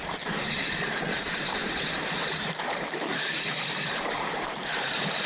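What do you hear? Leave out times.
Sea waves washing against shore rocks, with wind on the microphone, while a spinning reel is cranked to bring in a hooked fish.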